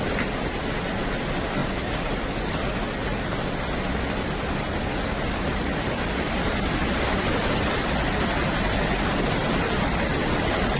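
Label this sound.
rain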